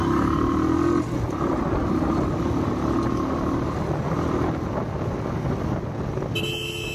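Royal Enfield Bullet motorcycle's single-cylinder engine running as it rides off in traffic, with road and wind noise. A horn sounds for about a second near the end.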